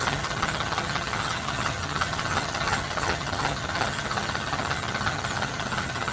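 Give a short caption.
Diesel tractor engine running at a low, steady speed with a rapid, even clatter.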